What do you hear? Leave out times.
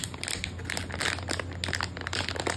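Miniso foil blind-box wrapper crinkling in irregular crackles as a child's hands grip and pull at it.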